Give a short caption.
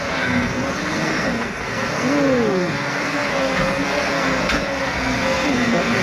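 Small trucks' engines running, with people's voices calling out over them.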